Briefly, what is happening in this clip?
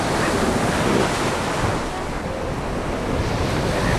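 Surf breaking on a beach: a steady wash of waves with wind, with faint short calls now and then in the background.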